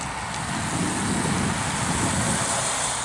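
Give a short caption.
A bunch of racing road bicycles passing close by, tyres hissing on tarmac.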